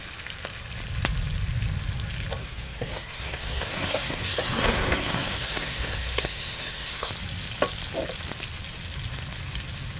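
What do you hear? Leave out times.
Sliced onions and red chillies sizzling in hot oil in an aluminium wok, stirred with a metal ladle that gives an occasional tap or scrape against the pan.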